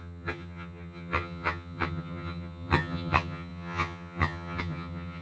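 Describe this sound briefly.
Knife blade chipping and prying at a tree trunk's bark and wood: a run of sharp, irregular knocks and clicks.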